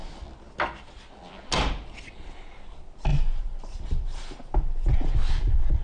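Curtis tractor cab door on a John Deere 2038R being worked at its latch handle: sharp clacks of the latch and door, the loudest about one and a half seconds in, then a run of lower knocks and rattles from the door and cab panel.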